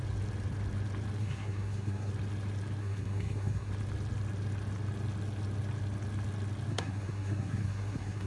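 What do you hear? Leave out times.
A metal spoon clinking now and then against a clay tajine as juices are spooned over the simmering potatoes, over a steady low hum.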